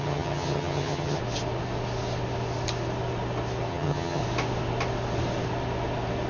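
Steady low electrical hum with a few faint, short clicks, as hands rub and knead a bare belly.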